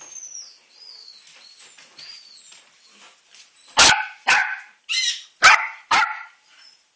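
Yorkshire terrier puppy barking five times in quick succession, short sharp barks about three and a half seconds in.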